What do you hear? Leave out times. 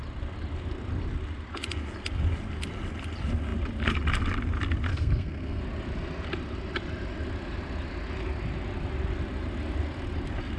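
Wind rumbling on the microphone of a camera riding along on a bicycle.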